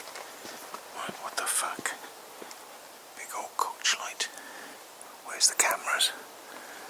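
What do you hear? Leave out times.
Footsteps and handling rustle of one person walking.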